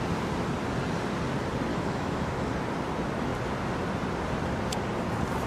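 Steady rushing background noise, an even hiss with a low rumble and no bird calls, with one brief sharp tick about four and a half seconds in.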